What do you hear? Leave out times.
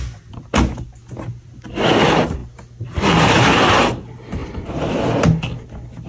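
Plastic pry tool working round the seam of a Dell G15 laptop's plastic bottom cover.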